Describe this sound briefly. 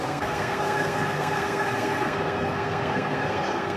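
A metalworking machine running steadily.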